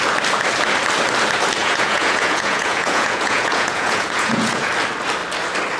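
An audience applauding: a dense, steady run of clapping that thins out slightly near the end.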